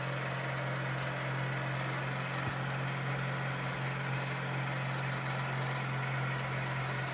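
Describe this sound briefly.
Wilesco D21 toy steam engine running steadily at about 1300 rpm, a mechanical hum under a hiss.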